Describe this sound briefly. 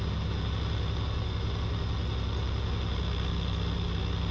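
Steady engine drone and road noise heard from inside a moving vehicle's cab, an even low hum that holds without change.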